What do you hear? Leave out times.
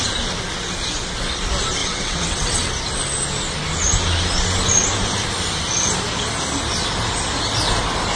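A large flock of small birds calling together, a dense, unbroken chatter of many overlapping high chirps.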